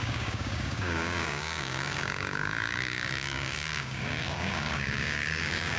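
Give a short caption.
Motocross bike engines.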